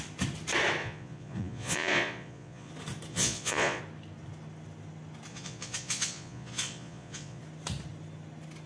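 Kitchen knife cutting a raw potato on a plastic cutting board: a few sharp knocks of the blade on the board in the first half, then lighter scattered clicks as the potato is trimmed in the hand. A steady low hum runs underneath.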